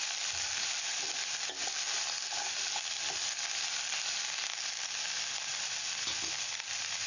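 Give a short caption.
Chopped green beans and carrots sizzling steadily in hot oil in a steel pot as they are stirred, with the spoon scraping and knocking against the pot now and then.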